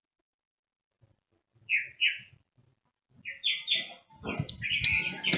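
A silent start, then a bird gives short chirps in pairs about two seconds in and again a little later. From just past halfway, loud rustling of sorrel calyxes and leaves being handled in the pile comes in, with the chirps continuing over it.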